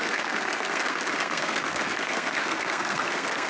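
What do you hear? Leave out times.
Crowd applauding steadily: many hands clapping with no let-up.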